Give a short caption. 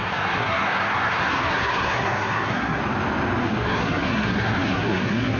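A long procession of motorcycles, mostly Harley-Davidson V-twin cruisers, riding past together in a dense, continuous engine drone mixed with road noise.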